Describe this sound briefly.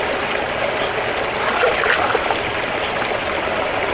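Shallow river water running over rocks, a steady rushing that gets louder in stretches, with a few brief splashes from wading and reaching into the water.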